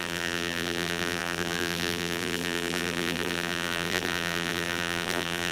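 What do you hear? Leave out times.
iRobot Roomba i1+ robot vacuum running, its vacuum motor and brushes giving a steady hum, with a few light clicks.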